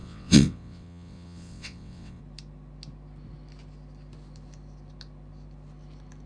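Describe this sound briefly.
Light clicks and taps of fingers handling a tiny receiver board and plastic heat-shrink tubing.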